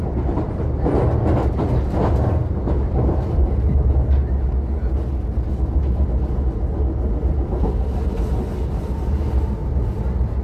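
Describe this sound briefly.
Steady low rumble inside an electric passenger train.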